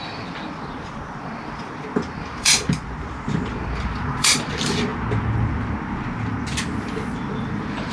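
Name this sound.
scissors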